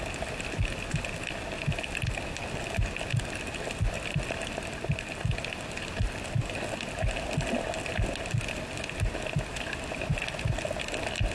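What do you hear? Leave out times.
Muffled underwater sound picked up by a camera held under water.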